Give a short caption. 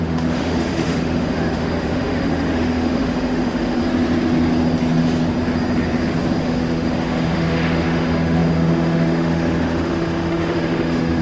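Steady low mechanical drone.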